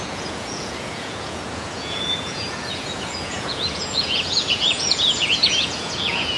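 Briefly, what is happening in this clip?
Several wild songbirds chirping, whistling and trilling in bursts with short gaps, over a steady background hiss.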